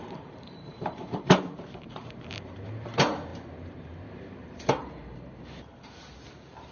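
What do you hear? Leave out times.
Steel satellite-dish mounting bracket, bolts and dish parts clinking and knocking as they are handled and fitted together.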